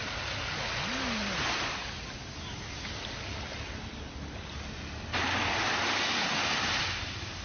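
Small sea waves washing up on a sandy beach. A gentle wash fades about one and a half seconds in, then a louder wave breaks suddenly about five seconds in, swells and fades out over about two seconds.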